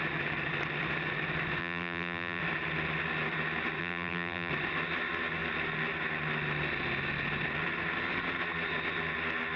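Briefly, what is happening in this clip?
Quadcopter's electric motors and propellers buzzing steadily in flight, heard from the camera mounted on its frame.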